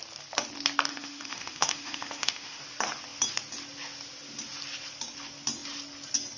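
Grated potato deep-frying in hot oil in a kadhai, with a steady sizzle. A metal perforated skimmer stirs it and clinks sharply against the pan several times.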